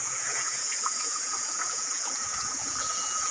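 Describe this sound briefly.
Shallow stream trickling over stones under a steady high-pitched hiss.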